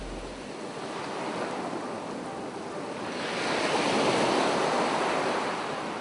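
Ocean surf washing onto a shore, a wave swelling up and breaking about halfway through, then falling back.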